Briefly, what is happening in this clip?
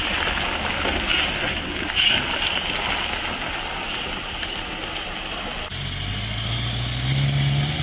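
Logging truck's diesel engine under load.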